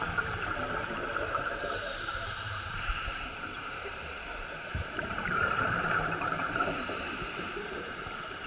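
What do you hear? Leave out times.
Scuba diving heard underwater from the diver's camera: breathing through a regulator.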